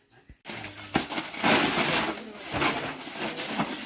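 Bundles of large leaves rustling and crackling as they are handled and set down on the floor, with light knocks mixed in; it starts abruptly about half a second in.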